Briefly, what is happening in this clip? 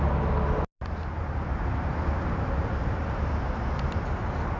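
Steady outdoor background rumble and hiss picked up by the camera microphone.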